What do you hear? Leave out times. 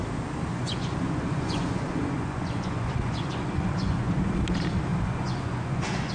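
Small birds chirping in the trees.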